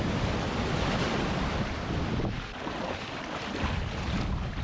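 Ocean surf washing and foaming in the shallows, with wind buffeting the microphone.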